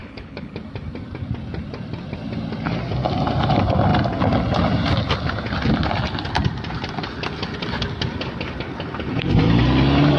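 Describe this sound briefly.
Maruti Swift Dzire's 1.2-litre petrol engine running as the car drives slowly past on a stony dirt track, with the tyres crackling over loose stones.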